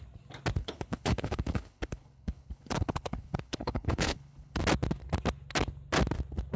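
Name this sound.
car engine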